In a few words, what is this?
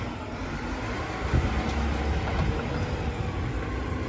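garbage truck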